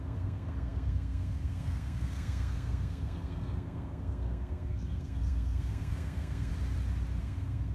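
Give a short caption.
A tugboat's engine drones steadily across the water as a low rumble with a steady hum.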